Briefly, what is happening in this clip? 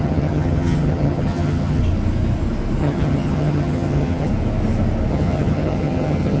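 Inside a moving double-decker bus: a steady low rumble of engine and road noise.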